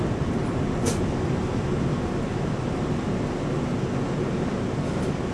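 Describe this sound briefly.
Cabin noise of a city route bus under way.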